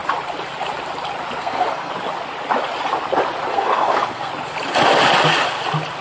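Forest stream water running with splashing from people bathing in it; a louder splash about five seconds in, and a few sharp knocks near the end.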